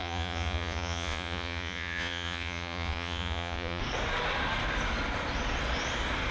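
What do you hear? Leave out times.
Electric on-road RC cars lapping a track, their motors whining up and down in short rising and falling sweeps as they accelerate and brake, over a steady low rumble.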